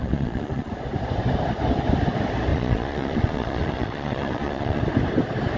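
Sea surf surging and breaking over shoreline rocks, heard as a steady low rumble, with wind buffeting the microphone.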